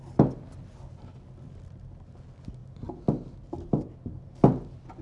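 Sharp knocks and clicks of plastic spring clamps being set and adjusted on a wooden drawer front to hold a glued patch: one loud knock about half a second in, a few lighter taps a little past halfway, and another loud knock near the end.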